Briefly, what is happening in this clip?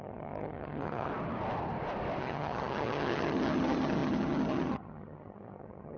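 F-15E Strike Eagle's twin jet engines at takeoff power with afterburner.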